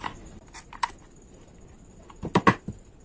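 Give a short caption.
Small clicks and taps of handling paper craft pieces and a hot glue gun while gluing glitter paper onto a cut shape.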